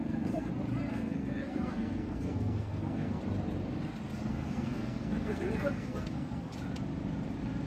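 Steady low engine rumble of street traffic, with faint background voices.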